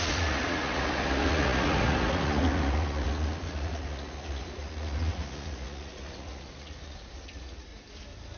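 Final crash of the karaoke backing track: a sudden hissing hit that fades away over about five seconds, with a low rumble underneath that trails on until the audio cuts off.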